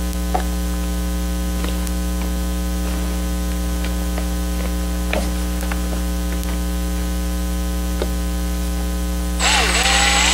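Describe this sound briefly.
A steady low electrical hum with a few faint clicks of handling.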